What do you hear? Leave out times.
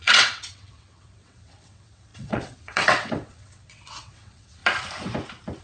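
Hand stirring a bowl of dry seeds, nuts and dried fruit, with a few sharp knocks and clatters of a ceramic mug and dishes being handled on the counter.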